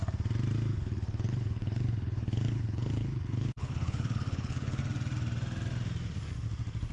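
Motorcycle engine running close by at low revs, a rapid even pulse of firing strokes. It has a momentary break about three and a half seconds in and cuts off just before the end.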